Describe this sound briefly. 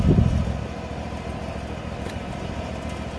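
Small engine of a riding mower idling steadily.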